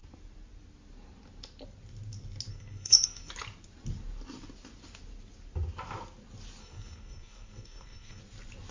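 Clear glue being stirred in a bowl with a plastic stirrer: irregular wet stirring and scraping noises, with scattered clicks and one sharper click about two and a half seconds in.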